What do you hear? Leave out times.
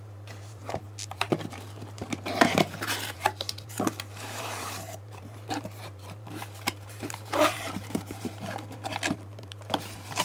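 Plastic bags and wrapping crinkling and cardboard rustling as items are handled and lifted out of a box, in irregular bursts with a few sharp knocks. A steady low hum runs underneath.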